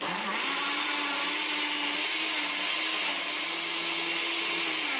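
Countertop blender with a glass jug running on high, whirring steadily as it purées strawberries, milk, yogurt and ice cream into a smoothie. It starts suddenly just after the beginning, spins up quickly, and begins to wind down right at the end.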